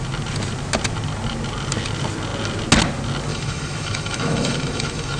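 A sharp double click from a computer mouse about three seconds in, with a fainter click about a second in, over the steady hiss and hum of the recording microphone.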